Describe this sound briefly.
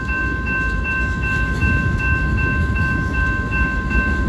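Freight train of tank cars and gondolas rolling past, a steady low rumble of wheels on rail, with a steady high ringing tone heard over it throughout.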